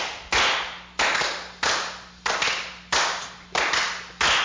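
Several people clapping hands together in a steady beat, about one and a half claps a second. Each clap trails off in an echo.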